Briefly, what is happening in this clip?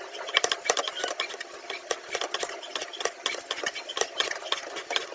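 Kitchen knife chopping bread crusts on a wooden cutting board. It makes a quiet, fast, uneven run of light knocks as the blade strikes the board.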